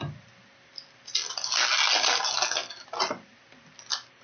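Crinkling and rustling of a foil trading-card pack wrapper and cards being handled. A soft knock comes first, then a dense stretch of crinkling, followed by a few shorter crackles.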